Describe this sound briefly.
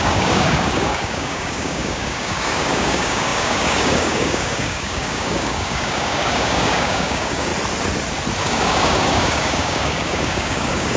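Gulf surf breaking on the beach.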